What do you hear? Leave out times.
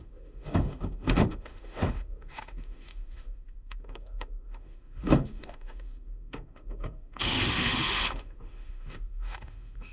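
Hand-tool work on an HVAC unit: a run of irregular knocks, clicks and clatter of tools and metal parts being handled.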